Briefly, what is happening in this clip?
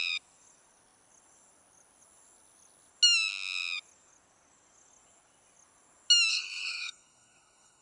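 Yellow-wattled lapwing (Vanellus malabaricus) calling.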